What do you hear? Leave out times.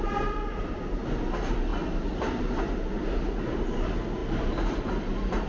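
A New York City subway train running along the track: a steady rumble with repeated clacks from the wheels over rail joints.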